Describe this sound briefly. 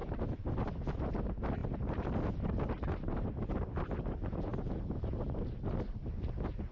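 Heavy wind buffeting on the microphone of a camera mounted outside a vehicle moving along a dirt trail. It is a loud, constantly fluttering rumble that masks any engine or tyre sound.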